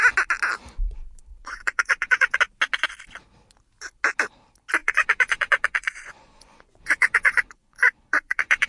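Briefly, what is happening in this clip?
Dolphins chattering.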